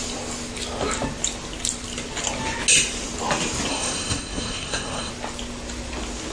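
Metal fork clinking and scraping on a plate of meat and potatoes, quietly, with faint chewing; one sharp clink about three seconds in is the loudest sound.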